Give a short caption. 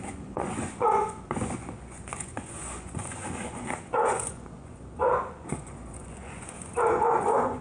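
A dog barking repeatedly in short barks, some coming in quick runs of three or four.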